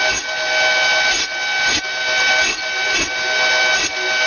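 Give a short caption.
Table saw running through a series of repeated cuts in pine strips.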